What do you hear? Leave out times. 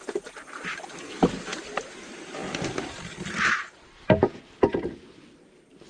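Small boat being paddled.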